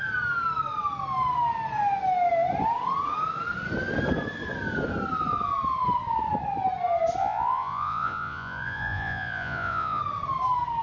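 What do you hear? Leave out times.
Emergency vehicle siren wailing loudly.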